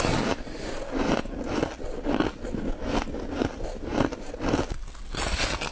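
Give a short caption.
Freezer frost chunks being bitten and chewed close to the microphone: a dense run of crisp crunches, with a few louder crunches standing out.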